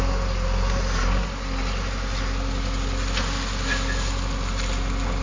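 JCB 3DX backhoe loader's diesel engine running steadily under load while the backhoe arm digs and lifts a bucket of soil, a continuous even drone.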